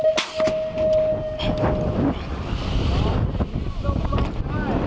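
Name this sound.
BMX start gate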